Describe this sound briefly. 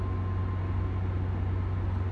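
Inside a 1998 New Flyer D40LF transit bus cruising at freeway speed: its Cummins ISC inline-six diesel engine and tyre and road noise make a loud, steady low drone.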